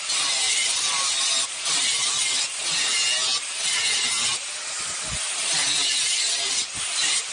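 Angle grinder with a cutoff wheel cutting through steel plate: a harsh, hissing grind with a few brief dips as the wheel bites, fading away near the end as the cut is finished.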